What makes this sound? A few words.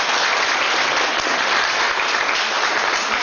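audience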